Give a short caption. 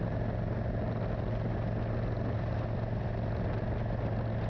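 Suzuki Intruder 1400's 1360 cc V-twin running under way, the engine note climbing.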